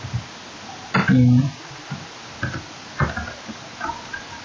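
Computer keyboard keys clicking in scattered strokes as a line of text is typed. About a second in there is one louder knock, followed by a brief low hum.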